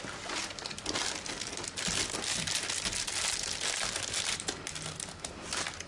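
A small biscuit wrapper crinkling and tearing as it is picked open by hand, in quick crackly bursts for several seconds.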